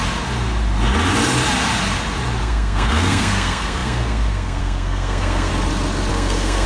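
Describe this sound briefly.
Audi 2.5 TDI V6 turbodiesel (AFB) running.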